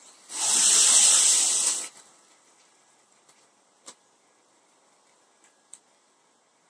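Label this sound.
hiss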